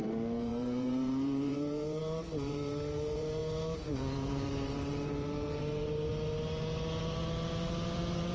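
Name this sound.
motorcycle engine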